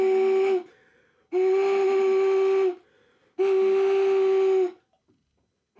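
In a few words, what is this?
whistle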